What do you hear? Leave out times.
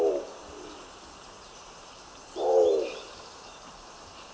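Nicobar pigeon calling.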